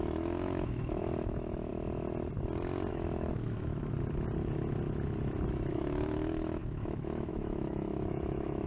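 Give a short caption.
Onboard sound of a trail motorcycle engine riding a dirt track, its pitch stepping up and easing off over and over as the throttle is opened and closed. Clattering from bumps in the track is mixed in.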